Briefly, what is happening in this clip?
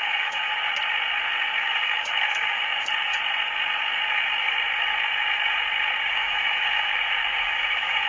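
Kenwood TS-530S HF transceiver's receiver hissing with static through its speaker. A few sharp clicks come first.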